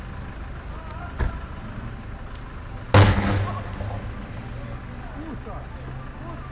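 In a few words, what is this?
electrical arc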